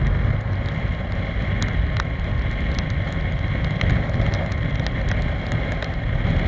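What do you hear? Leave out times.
Steady wind rush and rumble from riding a Piaggio X Evo 125 scooter at speed on a wet road, with wind buffeting the microphone.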